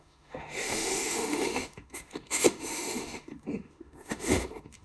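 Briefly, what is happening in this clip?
A person eating fiery cup ramen: chewing and the clicks of a plastic fork in a paper cup, broken by sharp, noisy sniffs and heavy breaths from the chili heat.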